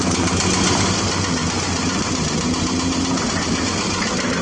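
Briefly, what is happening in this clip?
Diesel engine of a 50-ton Zoomlion ZE490EK-10 ripper excavator working under load, its note rising and falling as the hydraulics drag the ripper shank through limestone.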